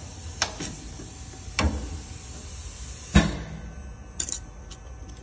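Three separate knocks a second or so apart, the third the loudest, then a run of light clicks near the end: cut PCB panels and small round boards being handled on the router's metal table, over a steady low machine hum. The router's spindle is not heard cutting.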